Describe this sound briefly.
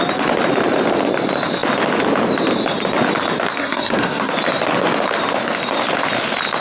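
Long strings of firecrackers on the festival fishing boats going off in a continuous rapid crackle of bangs across the harbour.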